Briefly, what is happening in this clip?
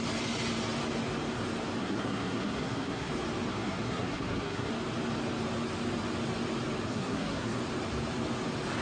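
Steady machine hum with an even fan-like whoosh, two low tones holding throughout.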